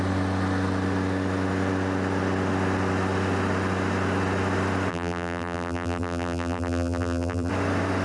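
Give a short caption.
Seaplane's propeller engines droning steadily in flight, heard from inside the cabin: a loud, even hum with a strong low tone and several fainter steady tones above it.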